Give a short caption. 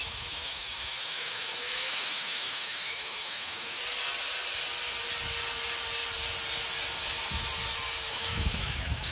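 Electric angle grinder with an abrasive disc grinding rust off steel. Its motor whine holds steady and dips briefly when the disc is pressed into the work.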